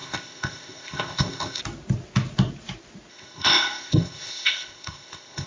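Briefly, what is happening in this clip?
Hands stretching and rolling a thin sheet of buttered bread dough around itself on a glazed earthenware dish: a run of irregular soft slaps and pats.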